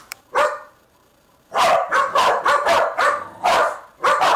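Shetland sheepdog barking loudly: one bark, then after about a second's pause a rapid string of sharp barks, about three a second.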